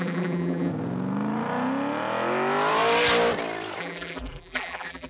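Ford Mustang race car's 4.6-litre V8 accelerating on track. Its note dips briefly, then climbs steadily in pitch and loudness to a peak about three and a half seconds in, then falls away and fades.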